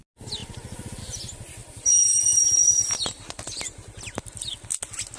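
Motorcycle engine idling with an even low putter, and a loud shrill high-pitched tone lasting about a second, between one and a half and three seconds in.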